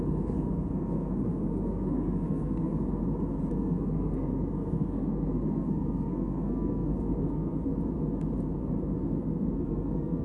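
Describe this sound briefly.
Steady, low cabin noise of a jet airliner in cruise flight: engine and airflow noise heard from inside the cabin, even and unchanging.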